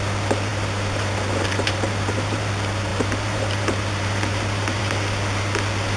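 Model train rolling slowly along the layout track: a steady low hum with irregular light clicks of the wheels over the rail joints.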